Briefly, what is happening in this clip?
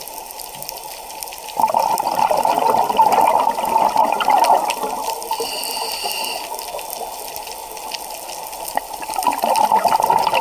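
Scuba diver breathing through a regulator underwater.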